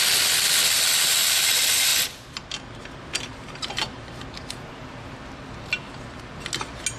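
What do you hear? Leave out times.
Hand ratchet wrench clicking as the engine hoist mount bolts on a GM 4.2 L inline-six are loosened, scattered clicks over a steady low hum.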